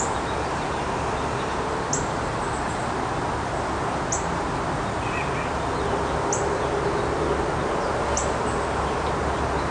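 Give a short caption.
Steady low hum and hiss of background noise.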